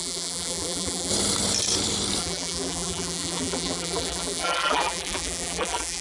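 Porterhouse steak sizzling steadily in a very hot pan, just turned over to sear its second side. A brief clatter cuts in about four and a half seconds in.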